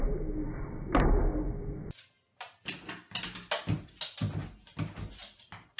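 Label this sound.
mail slot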